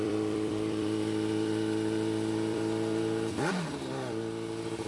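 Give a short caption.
Kawasaki Ninja ZX-14R inline-four through a Voodoo short full exhaust, cruising at low speed.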